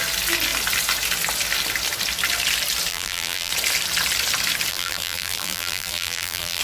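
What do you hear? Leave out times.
Batter-coated shrimp deep-frying in hot oil in a wok: a dense, steady sizzle full of fine crackles, over a low steady hum.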